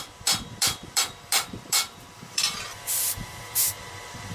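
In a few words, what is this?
torch and hammer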